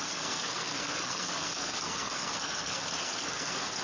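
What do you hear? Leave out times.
Steady rain falling on the roof of a wooden hunting blind, heard from inside as a dense patter of drops.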